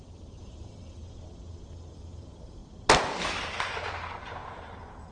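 A single shot from a Mossberg 640K Chuckster .22 Magnum rifle about two and a half seconds in: a sharp crack that rings out and echoes for about two seconds. A shorter, fainter crack follows less than a second after the shot.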